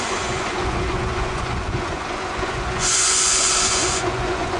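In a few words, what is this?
truck engine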